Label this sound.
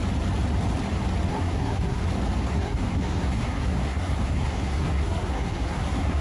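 ambient noise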